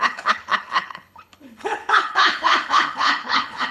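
A woman laughing in quick, rhythmic bursts. After a lull of about a second comes a longer run of laughter.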